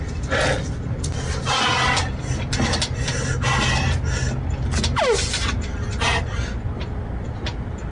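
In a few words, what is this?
grunting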